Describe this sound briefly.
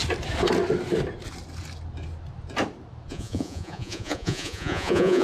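Cardboard packing being cut with a folding knife and pulled apart by hand: irregular scraping, tearing and rustling of cardboard and plastic wrap, with several light knocks.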